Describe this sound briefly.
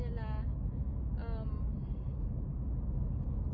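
A woman talking inside a moving car, over the car cabin's steady low rumble of road and engine noise while driving.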